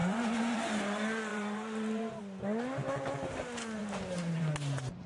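Ford Fiesta rally car's engine revving hard as it passes on a gravel stage, with loud road and gravel noise. Its pitch dips sharply and climbs again about two and a half seconds in, then falls away. The sound cuts off suddenly near the end.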